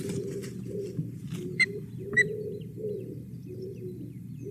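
Osprey giving short, high-pitched chirps, the clearest two about half a second apart near two seconds in, over a steady low rumble.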